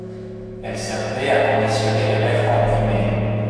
Differdange, Luxembourg - Cistern
It's often interesting to speak in the tubes or the cisterns. Resonance are huge, even more if it's empty. In the abandoned mines, near everything is derelicted, so it's a great playing field. Nothing to say is not a good thing in fact ; you have to say something, even if it's whatever. In first I speak stupid things on a hole on the cistern summit. After, I say other stupids words in a long tube going threw the cistern. I was not sure it was really connected and it was 2 meters high. I had to climb and to do a traction force with arms to speak... It would be really interesting to speak some intelligent things in a place like that.